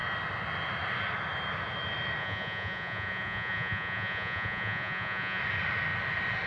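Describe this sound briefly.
Boeing 737-200's Pratt & Whitney JT8D turbofan engines running at taxi power: a steady rumble with a high whine, growing gradually louder as the jet taxis along the runway toward and past the listener.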